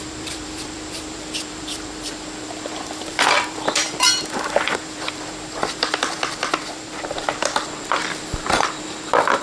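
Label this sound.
metal parts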